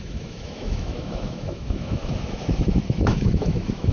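Wind buffeting the microphone, its rumble growing stronger from about half a second in, over a light wash of water at the shoreline, with one sharp knock a little past the middle.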